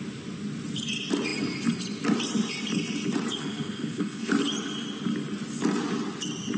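Tennis rally: about five crisp racket-on-ball strikes roughly a second apart, with tennis shoes squeaking on the hard court between shots.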